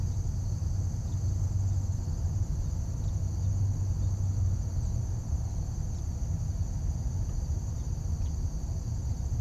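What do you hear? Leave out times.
Outdoor insect chorus: a steady high-pitched chirring.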